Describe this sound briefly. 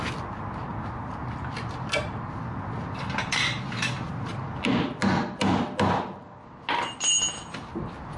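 Hand tools knocking and prying at the steel sill of a classic Mini, working loose an old panel held on by heavy previous welding.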